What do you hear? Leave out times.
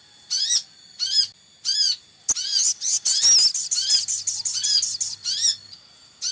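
Bird-trapping lure recording of sunbirds, mixing the agitated ('ribut') calls of van Hasselt's sunbird (kolibri ninja) with sogon sunbird calls.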